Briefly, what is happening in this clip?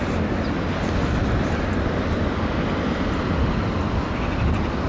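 Wind buffeting the camera's microphone.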